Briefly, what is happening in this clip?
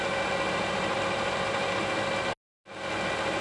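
Epson L4160 inkjet printer's mechanism running steadily right after power-on, its motors whirring at an even pitch.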